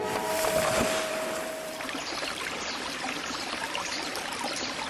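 A train horn sounding its chord and dying away within the first two seconds, while a loud, even rush of flowing water like rapids takes over.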